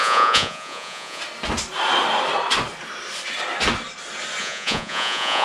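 Sneakered feet landing on a concrete floor during jumping lunges: a thump about once a second, six times, in an even rhythm.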